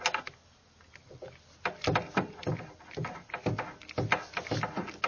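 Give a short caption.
Metal wrench clinking and scraping against bolts on a motorbike engine as they are worked loose.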